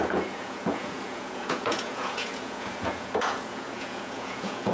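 A series of knocks and bumps from a front-loading washing machine as someone climbs out of its drum and pushes its door open, about six in all, the loudest about three and a half seconds in.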